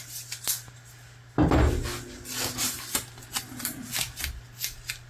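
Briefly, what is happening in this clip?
Painter's tape being pulled from the roll and handled while a strip is laid across a foam-board joint: scattered sharp clicks and rustles.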